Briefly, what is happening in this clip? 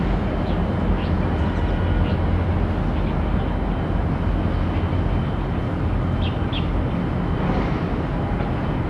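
Steady low engine rumble from a harbour tug and cargo ship manoeuvring, swelling and easing slightly, with faint short bird chirps now and then.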